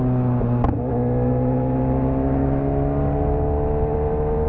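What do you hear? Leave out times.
BMW S1000RR inline-four engine with a loud exhaust running under way.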